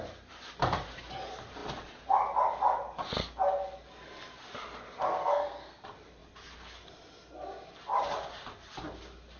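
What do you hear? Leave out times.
A dog barking in several short, separate bursts, with a few sharp thumps and scuffling from two people grappling on foam mats.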